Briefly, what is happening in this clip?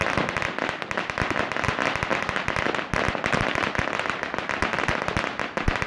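Many firecrackers going off at once in a dense, unbroken rapid crackle of sharp pops.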